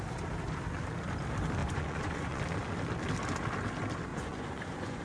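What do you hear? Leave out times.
Automatic tunnel car wash heard from inside the car's cabin.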